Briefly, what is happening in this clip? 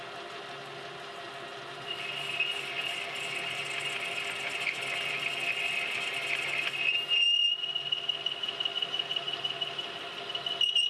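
Metal lathe running, a steady motor and gear hum with a slow regular throb, while a boring bar cuts inside a stainless steel bore.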